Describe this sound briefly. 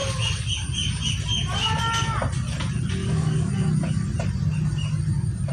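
Chickens clucking.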